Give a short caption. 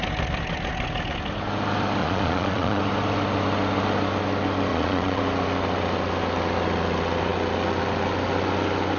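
A big John Deere four-wheel-drive articulated tractor's diesel engine working hard under load, pulling a field cultivator, with a dense, fast rattle.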